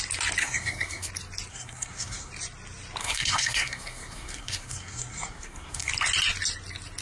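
A cat splashing water with its paw in a large stainless steel bowl, with dripping. The splashing comes in three bouts: at the start, about three seconds in, and about five and a half seconds in.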